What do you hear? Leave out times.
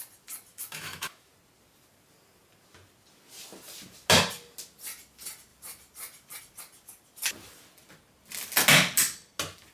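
Fabric scissors cutting through fleece fabric in irregular bursts of snips, with fabric rustling and small handling clicks between them.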